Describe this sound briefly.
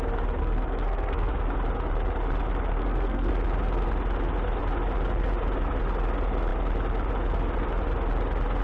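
1941 Fordson Model N tractor's 4.4-litre four-cylinder engine, running on TVO (tractor vaporising oil), heard close up and running steadily.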